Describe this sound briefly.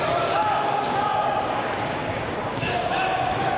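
Indistinct voices of volleyball players calling and talking in a large gym, with repeated sharp smacks of the volleyball being hit and bouncing on the hardwood floor.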